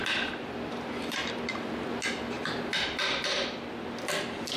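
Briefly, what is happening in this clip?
Irregular sharp taps, knocks and scrapes of a hand tool working wooden shims loose from around a steel shaft wedged between welded steel plates, some strikes coming in quick clusters, over a steady low hum.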